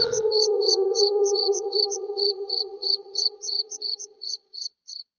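Crickets chirping steadily at about four chirps a second, thinning out and stopping near the end. Under them a low, slightly wavering drone fades away about four and a half seconds in.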